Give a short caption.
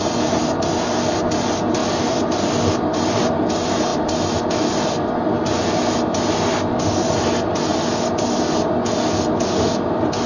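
A 0.3 mm double-action airbrush spraying thinned lacquer paint at about 18 psi.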